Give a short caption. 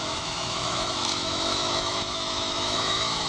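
Dirt bike engine being ridden along a trail, its pitch rising and falling with the throttle.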